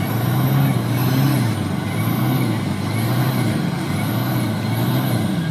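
Land Rover engine running, its pitch rising and falling unevenly as the load changes. A faint high whistle rises and falls about once a second.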